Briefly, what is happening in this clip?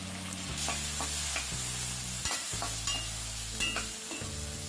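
Peanuts, garlic, chopped tomato and spices frying in oil in a stainless steel kadai, sizzling steadily, while a metal slotted spatula stirs them with scattered scraping clicks against the pan.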